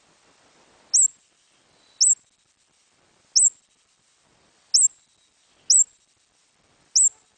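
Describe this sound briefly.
A small songbird calling in high, sharp chirps.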